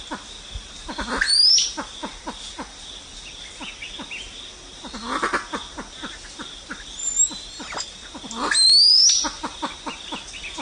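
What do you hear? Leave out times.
Pheasant flock-gathering calls.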